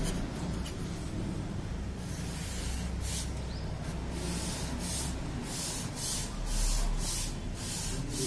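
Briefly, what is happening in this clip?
Pencil scratching on paper.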